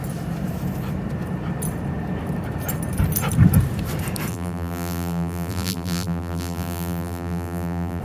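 Irish Red and White Setter playing with a large stick, a short burst of dog sounds about three and a half seconds in, over a steady background hiss.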